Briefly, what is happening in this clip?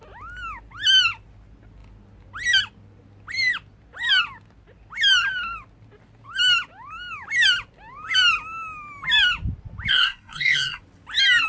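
Five- to six-day-old kittens mewing.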